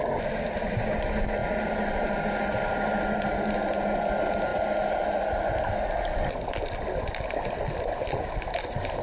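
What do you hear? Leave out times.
Muffled underwater water noise picked up by a camera in its waterproof housing: a steady gurgling wash.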